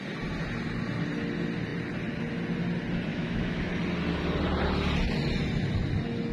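Road traffic with steady engine noise, and a vehicle passing close, louder about five seconds in.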